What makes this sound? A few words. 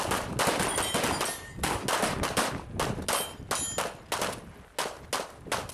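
pistol gunfire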